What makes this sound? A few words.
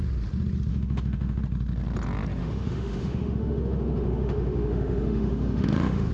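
ATV engine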